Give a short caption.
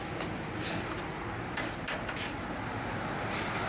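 Plastic washing-machine casing knocking and clattering as it is handled and set in place: a few sharp knocks.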